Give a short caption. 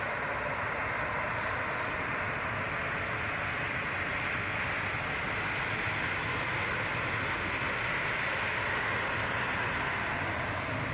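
Embraer 195-E2 airliner's Pratt & Whitney PW1900G geared turbofans running at taxi power as it rolls past on a wet runway.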